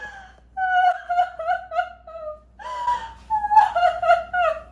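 A woman's acted laughter in two runs of short, rhythmic "ha-ha" pulses, the second run louder, starting about three seconds in.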